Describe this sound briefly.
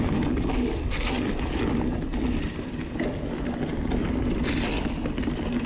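Santa Cruz Hightower 29er mountain bike descending a rough dirt and rock trail, with continuous tyre and trail noise and rattling from the bike.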